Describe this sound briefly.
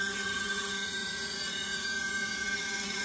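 Elumatec SBZ 150 CNC profile machining centre's spindle running at high speed with a loud, steady whine of several tones while machining an aluminium profile.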